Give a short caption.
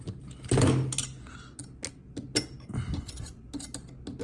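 Irregular clicks and taps of small plastic and metal parts being handled as a 3D-printer print head is assembled and its long bolts lined up, a few sharper knocks among them.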